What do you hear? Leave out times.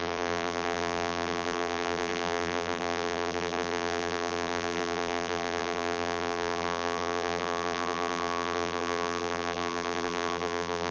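Class 159 diesel multiple unit's underfloor Cummins diesel engines running loudly under power as the coupled units pull away: a steady drone with a higher whine that wavers slightly in pitch.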